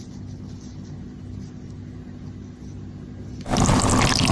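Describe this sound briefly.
Soap-soaked sponge squeezed by hand, with wet, crackling squelches of foam and liquid. Faint crackles and a few clicks come first.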